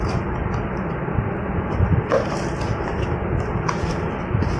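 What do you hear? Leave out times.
Small cardboard box being handled and opened by hand: a few scattered clicks and light rustles of the flaps.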